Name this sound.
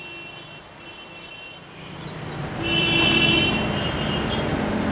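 street traffic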